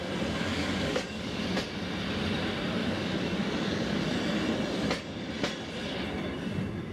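PKP Intercity passenger coaches rolling past at speed, their wheelsets clacking over rail joints in pairs of sharp clicks over a steady rumble. The noise dies away near the end as the last coach goes by.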